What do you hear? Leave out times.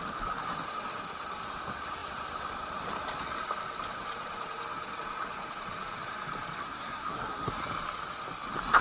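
Motorcycle engine running at low speed as the bike rolls along, steady.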